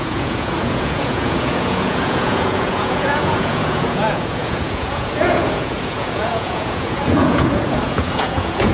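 Steady mechanical hum of workshop and street noise, with brief snatches of voices in the background and a few light knocks near the end.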